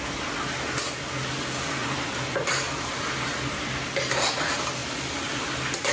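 Chicken pieces sizzling in a pan as they are stirred to coat them with curry powder, with occasional scrapes and clinks of the utensil against the pan.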